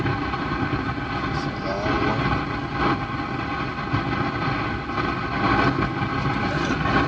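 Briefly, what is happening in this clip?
A car engine running steadily, heard from inside the car, with indistinct voices and a few small clicks over it.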